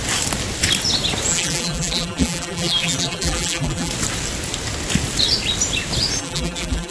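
Footsteps on a wet, muddy forest trail, a few sharp steps standing out, against a steady hiss of light rain, with birds chirping in short high calls throughout.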